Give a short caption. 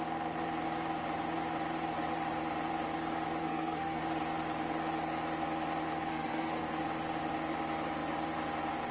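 Tefal countertop blender running steadily, its motor giving a constant hum as it purées soaked beans and pepper into a smooth batter.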